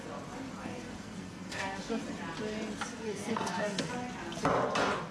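Oily preserved muttonbirds (tītī) being handled, squelching and slapping wetly as they are lifted from a plastic bucket and laid in a stainless steel tray. A few sharp knocks sound against the tray and bucket, the loudest about four and a half seconds in.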